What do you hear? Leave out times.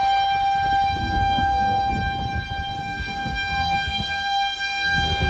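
Federal Signal 2001-130 rotating outdoor warning siren sounding a steady single tone at full speed for a tornado warning.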